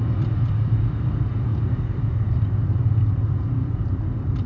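Steady low drone of a car cruising along a highway, engine and tyre noise heard from inside the cabin.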